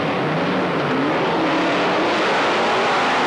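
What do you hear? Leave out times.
A pack of dirt-track stock cars racing on the oval, many engines running together, their pitches rising and falling as the cars go through the turns.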